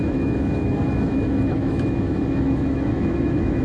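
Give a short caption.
Airbus A319 jet engines at climb thrust, heard from inside the cabin during the initial climb after takeoff: a steady loud roar with a low drone and a thin high whine above it.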